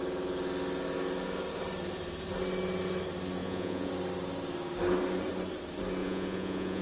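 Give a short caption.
Deckel FP50CC CNC mill face-milling steel with a 63 mm Mitsubishi face-milling cutter at 1100 rpm: a steady pitched cutting hum from the spinning inserts, which shifts in tone a few times.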